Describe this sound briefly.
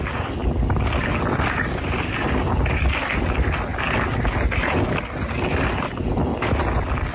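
Wind buffeting the microphone over the rush and rattle of a mountain bike's tyres on a dirt trail as it descends at speed, with scattered knocks from bumps.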